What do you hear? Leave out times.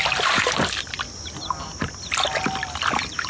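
Water poured from a bucket splashing into a shallow bowl on the ground, in several pours, with chickens clucking between them. A steady high insect drone runs underneath.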